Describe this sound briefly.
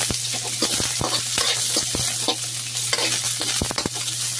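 Chopped garlic and onion sizzling in hot oil in a wok, stirred with a metal spoon that clicks and scrapes against the pan again and again.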